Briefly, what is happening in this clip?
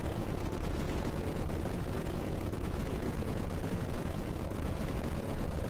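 Loud, steady rush of wind buffeting the microphone.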